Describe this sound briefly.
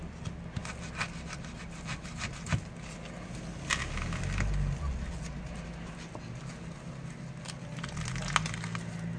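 Knife cutting and scraping through a raw bluefin tuna collar, with scattered short clicks as the blade meets bone, over a steady low hum.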